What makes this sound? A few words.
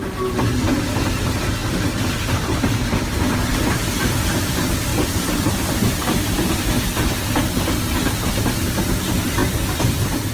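steam locomotive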